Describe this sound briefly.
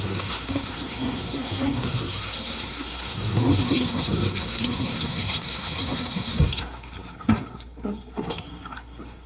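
Kitchen tap running over a cabbage wedge that is being rinsed by hand, the water splashing off the leaves.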